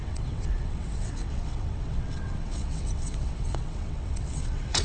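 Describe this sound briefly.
Knitting needles clicking and scraping lightly and irregularly as stitches are worked.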